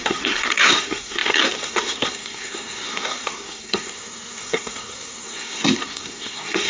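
A canvas carrying case being opened by hand with two short scratchy rustles, then drinking glasses lifted out of it, giving a few sharp clicks and knocks of glass, the loudest about five and a half seconds in.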